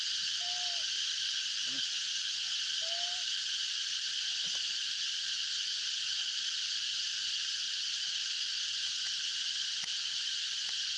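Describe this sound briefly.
Steady, dense, high-pitched chorus of calling wild animals, unbroken throughout.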